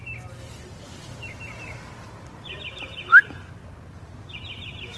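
Short bird chirps, repeated about every one to two seconds, with one sudden, very brief high squeak just past the middle that is the loudest sound.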